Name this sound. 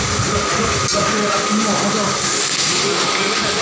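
voices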